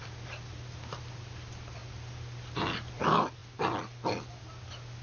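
Basset hound puppy giving four short, gruff play barks in quick succession about two and a half seconds in, over a steady low hum.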